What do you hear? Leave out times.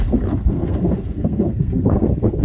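Wind blowing across the microphone: a continuous, gusting low rumble.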